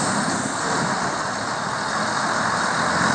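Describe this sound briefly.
Class 101 first-generation diesel multiple unit's underfloor diesel engines running under power as it pulls away.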